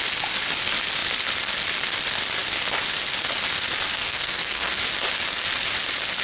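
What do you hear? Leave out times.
Quartered Brussels sprouts sizzling steadily in hot garlic-infused oil in an electric wok, with scattered crackles through the hiss.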